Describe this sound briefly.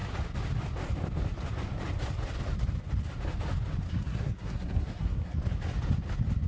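Steady low rumble of a moving train heard from on board, with heavy wind buffeting on the microphone.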